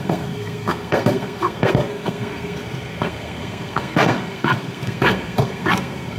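Spoon and jar knocking and tapping against a bowl as flour is tipped in: an irregular string of light clicks and knocks, the loudest about four seconds in.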